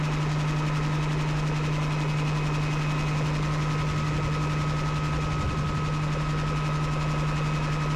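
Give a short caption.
Bell 47 helicopter in flight, heard from inside its bubble cabin.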